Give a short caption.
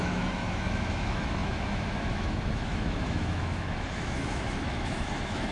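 EWS Class 66 diesel-electric freight locomotive passing slowly at the head of a train of hopper wagons. A steady heavy rumble runs throughout.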